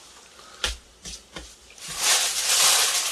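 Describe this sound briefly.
Bubble-wrap packaging rustling and crinkling as it is handled, after a few light knocks.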